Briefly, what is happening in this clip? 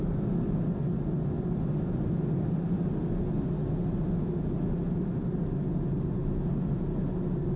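Porsche 718 Cayman GTS engine under way at high speed, heard from inside the cabin over wind and road noise.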